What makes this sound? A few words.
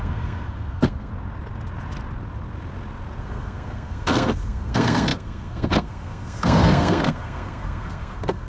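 winch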